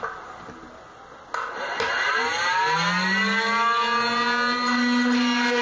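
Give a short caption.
Small 12-volt DC motor of a homemade mini drill press running with a steady whine.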